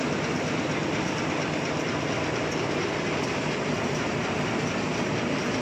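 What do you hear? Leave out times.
Two-colour napkin paper printing and folding machine running at speed: a steady, fast mechanical clatter from its rollers and folding mechanism.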